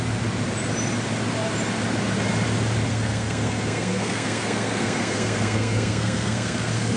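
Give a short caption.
Bugatti Veyron's quad-turbo W16 engine running at low speed with a steady low hum as the car creeps along.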